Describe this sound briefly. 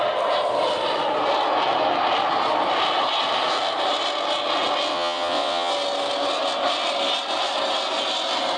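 An F-35 fighter jet's F135 turbofan engine on a slow pass.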